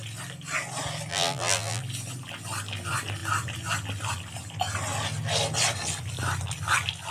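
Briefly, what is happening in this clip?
Slotted metal spoon stirring and scraping wheat flour as it roasts in ghee in a kadhai: a run of short, irregular scrapes.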